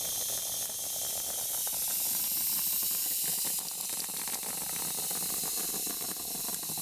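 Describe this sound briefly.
Handheld shampoo-bowl sprayer running water onto wet hair and scalp.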